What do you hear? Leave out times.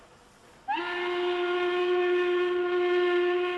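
Norfolk & Western steam locomotive whistle blowing one long blast.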